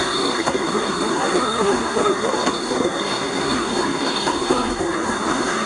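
Model railroad freight cars rolling steadily past on the track, a continuous noise of small wheels running on rail.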